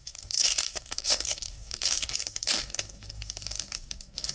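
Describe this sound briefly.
Foil wrapper of a 2021 Topps Opening Day baseball card pack being torn open and crumpled in the hands.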